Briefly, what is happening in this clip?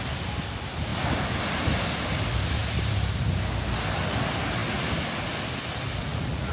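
Small sea waves breaking and washing up a sandy beach, a steady surf hiss that swells and eases, with wind buffeting the microphone as a low rumble.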